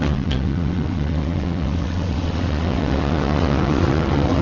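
Chevrolet 350 small-block V8 idling steadily, with two light clicks about a quarter and a half second in.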